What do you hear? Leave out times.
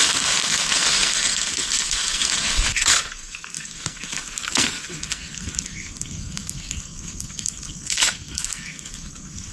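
Wood campfire crackling.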